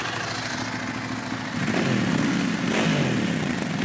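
Bimota Tesi 3D's 1078cc Ducati V-twin running steadily, then revved in quick blips from about two seconds in, the revs rising and falling with each blip.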